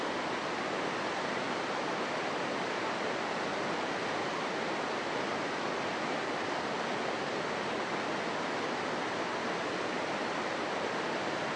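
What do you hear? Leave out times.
Rushing river water tumbling over rocks: a steady, even roar of rapids.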